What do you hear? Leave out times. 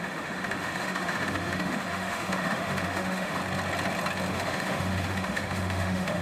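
Rice combine harvester running: a steady engine drone with a low, slightly wavering hum and a wide mechanical rush over it.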